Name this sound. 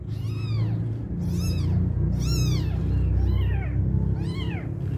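kitten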